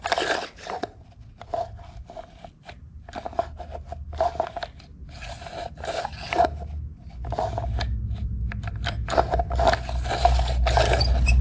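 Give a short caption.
Ski-Doo recoil starter being turned and shifted by hand on a wooden bench: a run of short, irregular scrapes and clicks from its metal housing and plastic pulley.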